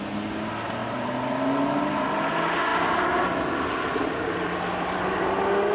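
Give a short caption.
Lotus Exige 410 Sport's supercharged V6 engine revving hard and easing off through the corners, its pitch repeatedly climbing and dropping with throttle and gear changes.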